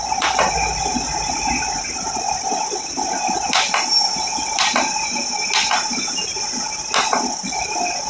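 Keypad buttons on a handheld video borescope clicking in pairs, press and release, five times over a faint steady hiss.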